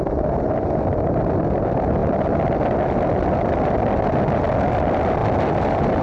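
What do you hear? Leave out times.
KTM Duke motorcycle engine running hard at high revs, heard from on the bike.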